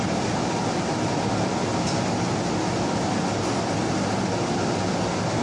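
Steady hum and hiss of an MTR M-Train standing at an underground station platform, its air-conditioning and onboard equipment running.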